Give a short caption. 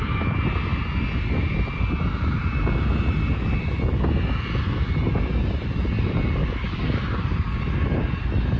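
Aircraft engines.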